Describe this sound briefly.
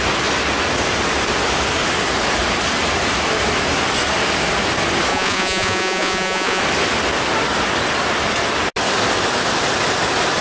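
Steady rush of running water, a mountain stream tumbling over rocks.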